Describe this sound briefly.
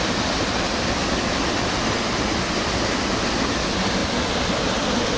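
Waterfall.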